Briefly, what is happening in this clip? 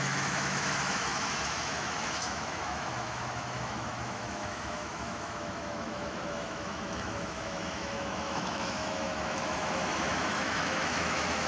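Airplane flying over.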